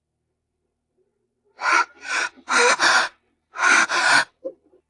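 A woman breathing hard, about four loud, quick breaths starting about two seconds in.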